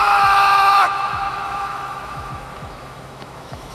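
A young man screaming a long, drawn-out "fuuuck!" while running, loudest for about the first second and then trailing away over the next two, with low thuds of running footsteps underneath.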